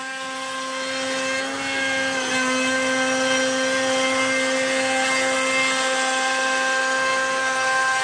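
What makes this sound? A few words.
CNC router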